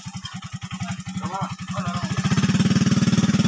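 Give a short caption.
Motorbike engine idling with a fast, even beat.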